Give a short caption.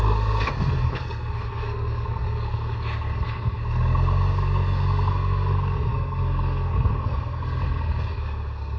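A heavy diesel engine running steadily.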